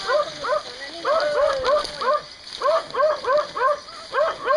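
A dog barking over and over in quick runs of three or four barks, with short pauses between the runs.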